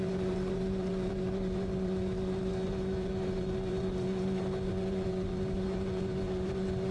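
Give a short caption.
Boat's outboard motor running at a steady, unchanging speed with an even drone.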